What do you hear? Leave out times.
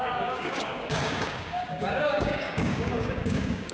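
Several thumps of a large inflatable exercise ball being kicked and struck across a sports-hall floor, ringing in the hall's echo, under a group of voices calling out.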